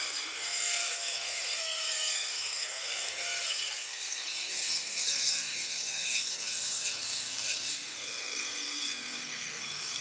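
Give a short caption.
Handheld angle grinder with a cut-off disc slicing through thick steel plate: a continuous high-pitched hiss of the disc cutting the metal.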